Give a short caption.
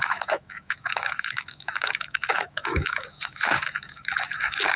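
Plastic wrap and paper crinkling and tearing by hand as a small sealed blind-bag packet is unwrapped, with irregular sharp crackles and snaps.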